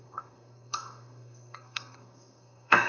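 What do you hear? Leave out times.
A big spoon clinking and knocking against cookware while peanut butter is spooned into a pan: a few light clicks.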